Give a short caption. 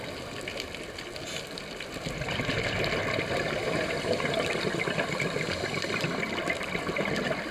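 Underwater scuba breathing through a regulator.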